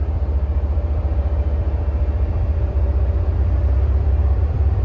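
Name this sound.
diesel locomotive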